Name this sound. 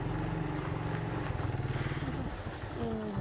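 motorcycle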